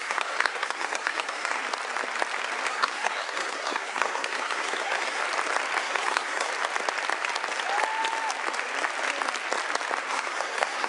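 Audience and band members applauding, a steady dense clapping, with one short high call rising out of it about two-thirds of the way through.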